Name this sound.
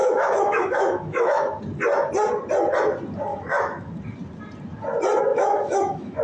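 dogs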